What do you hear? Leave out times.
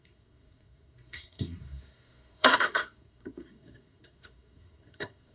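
A few faint, scattered clicks and light knocks from hands working inside the RC bait boat's hull.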